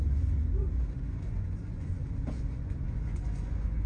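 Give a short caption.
Double-decker bus in motion, heard from inside the top deck: a loud, steady low rumble of drivetrain and road noise, with a hum that rises and falls as the bus speeds up and slows.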